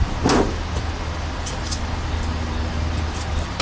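A single sharp knock about half a second in, a few faint clicks, and a quick cluster of knocks near the end, over a faint low rumble.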